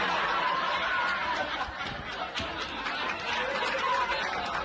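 Several horses munching dry hay: a steady, dense rustling and crackling of stalks with many small crunches as they chew.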